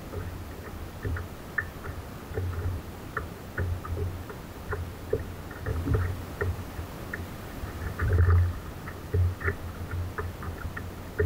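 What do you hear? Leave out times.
Small waves lapping and knocking against a plastic kayak hull in irregular soft thuds and ticks.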